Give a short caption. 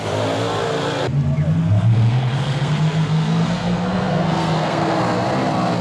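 V8 dirt modified race cars' engines running hard around a dirt speedway, the note rising and falling as the cars pass.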